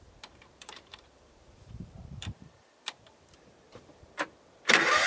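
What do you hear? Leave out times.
The small gasoline engine of a riding-mower-style buggy is started.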